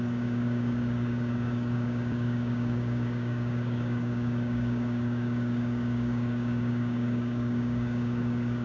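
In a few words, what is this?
machine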